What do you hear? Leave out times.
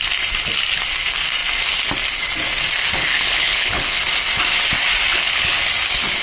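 Sliced hot dogs and ground meat sizzling in a wok, a steady frying hiss.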